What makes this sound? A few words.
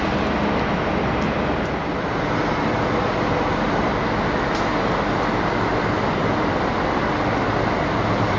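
train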